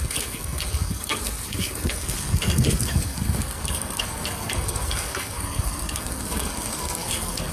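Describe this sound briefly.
Takoyaki batter sizzling in a multi-row takoyaki griddle, with light clicks and scrapes of a metal pick against the plate as the balls are turned.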